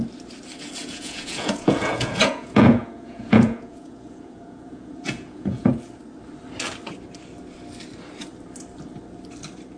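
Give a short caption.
A wooden cutting board and the fish fillets on it being handled: scattered sharp knocks and clacks.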